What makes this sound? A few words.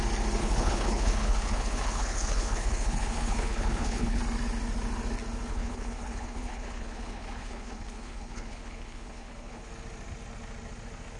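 truck engine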